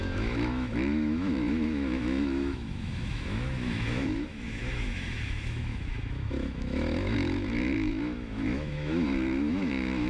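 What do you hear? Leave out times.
Honda motocross bike's engine revving hard and dropping back over and over, its pitch climbing through each burst of throttle and falling on shifts and corners.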